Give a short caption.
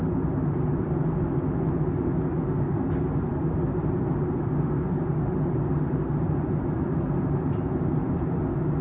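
Steady roar of a Boeing 757-200 airliner in flight, heard inside the passenger cabin: jet engine and airflow noise, a deep, even rumble that does not change in level.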